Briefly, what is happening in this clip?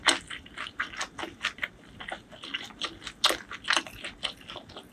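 Close-miked eating sounds: wet chewing, lip smacks and bites on rice and spicy curry eaten by hand.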